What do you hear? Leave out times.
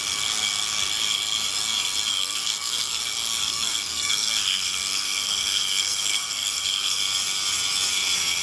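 Electric disc sander (angle grinder) running with an abrasive disc pressed onto rusty steel plate, stripping rust and scale down to bare metal.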